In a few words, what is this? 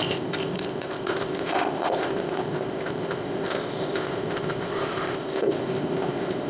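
mixing bowl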